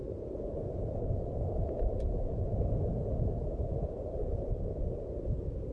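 Steady low rushing noise from a dark night ambience bed, with no wolf howl in it, and a faint click about two seconds in.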